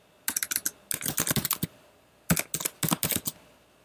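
Computer keyboard typing: two quick bursts of keystrokes with a short pause between them.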